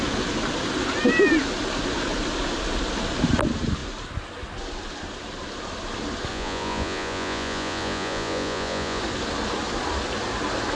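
Water spraying and splashing from a splash-pad fountain, a steady rush. A child's high-pitched voice gives two short squeals, near the start and about a second in.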